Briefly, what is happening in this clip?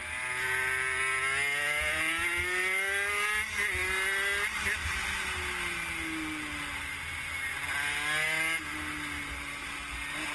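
Honda CR80 two-stroke single-cylinder engine in a YSR50 minibike, heard onboard at race pace: it revs up and falls off again and again as the bike accelerates and slows for corners, with a few sudden steps in pitch. Wind buffets the microphone underneath.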